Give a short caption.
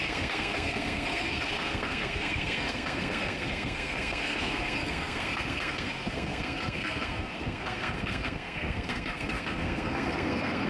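Class 52 'Western' diesel-hydraulic D1013's twin Maybach engines working under power, heard from an open window of the train it is hauling, with a steady loud rumble and wheels clicking over the rail joints.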